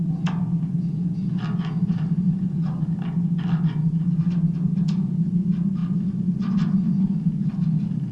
wind on a wire fence, Nodar Portugal
Castro Daire, Portugal